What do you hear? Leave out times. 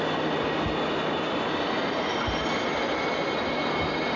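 Steady rushing background noise of a large railway station hall around a standing train, with a low hum and a few faint high steady tones. A few dull low thumps come through at irregular intervals.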